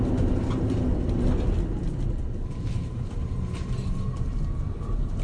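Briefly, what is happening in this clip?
MAN Lion's City Hybrid city bus running.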